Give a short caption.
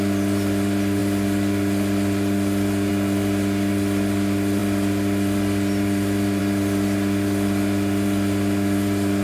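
Electric pottery wheel's motor humming steadily as the wheel spins, a low even hum that holds one pitch throughout.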